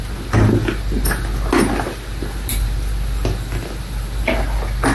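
A few faint, sharp clicks and taps from handling the helmet intercom earpiece as it is fitted inside the helmet, the loudest about half a second in.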